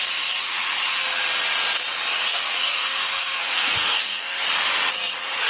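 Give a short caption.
Angle grinder running steadily, its spinning wheel grinding the sharp cut edges of a steel bracket smooth, with a faint steady motor whine under the rough grinding hiss.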